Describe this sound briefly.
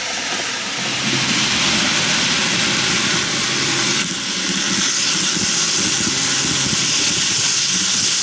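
N-gauge model trains, a Kintetsu 80000 series Hinotori and a 23000 series Ise-Shima Liner, running on plastic model track: a steady rolling hiss and rattle of the wheels and motors.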